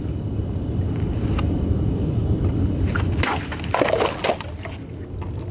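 Heavy Odenwolf machete swung in a static cut through two standing plastic water bottles: a quick cluster of sharp cracks and spatter about three and a half seconds in. Insects chirr steadily at a high pitch throughout.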